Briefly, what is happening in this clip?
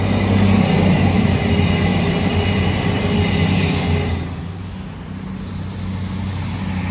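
CrossCountry Voyager diesel multiple unit passing at speed without stopping.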